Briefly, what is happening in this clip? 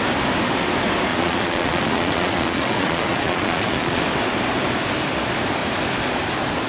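Steady, even rush of sea surf washing over a rocky shore.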